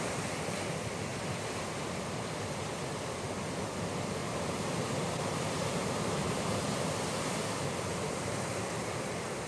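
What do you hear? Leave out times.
Sea surf breaking against rocks.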